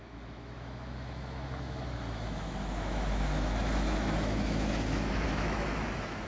Soundscapes > Urban
Bus driving by recorded on an iPhone in an urban area.Bus driving by recorded on an iPhone in an urban area.